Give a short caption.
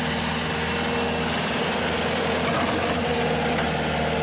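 Bobcat S220 skid steer loader's diesel engine running steadily at working revs. Its pitch sags briefly a few times as the machine drives and pushes its bucket into a dirt pile.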